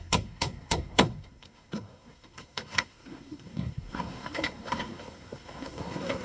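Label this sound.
knocking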